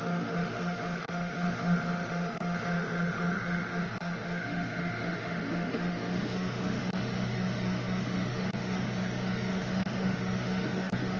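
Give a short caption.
Small fishing boat's motor running steadily under way.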